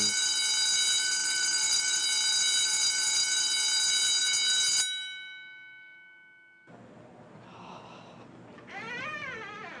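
A bell rings steadily for about five seconds with a high, dense ringing tone, then stops abruptly and its ring dies away over the next two seconds. Faint room noise and distant voices follow near the end.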